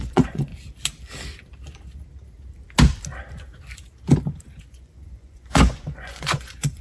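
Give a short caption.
An axe splitting firewood on a wooden chopping block.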